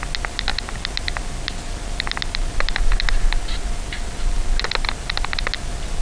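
Water from a hose spraying onto a steel wheel and tyre, heard as an irregular patter of sharp ticks and drips, thicker about two and a half and four and a half seconds in, over a faint steady hum.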